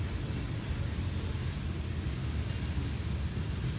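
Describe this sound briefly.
Freight train cars rolling past close by: a steady heavy rumble of wheels on rail.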